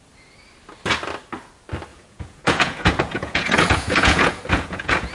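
Plastic freezer drawers and bins of a KitchenAid refrigerator being handled: scattered clicks and knocks starting about half a second in, then a busy run of rattling and knocking.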